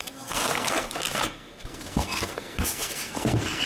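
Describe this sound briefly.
Cloth drawstring bag and cardboard game-box parts being handled: irregular rustling and crinkling with light knocks of cardboard.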